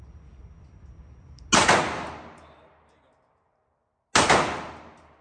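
Two Glock pistol shots about two and a half seconds apart, each a sharp crack followed by an echo dying away over a second or more.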